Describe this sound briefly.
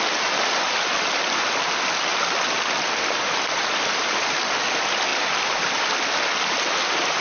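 Shallow rocky stream rushing steadily over stones.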